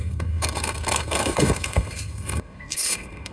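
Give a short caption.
Scattered sharp clinks and knocks.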